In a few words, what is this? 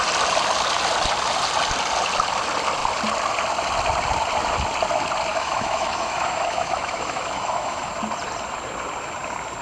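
waterfall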